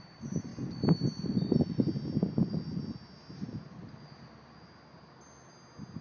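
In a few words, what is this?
wind chime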